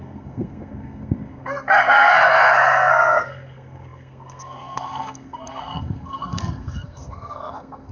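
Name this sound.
rooster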